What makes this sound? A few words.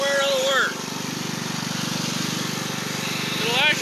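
lawn mower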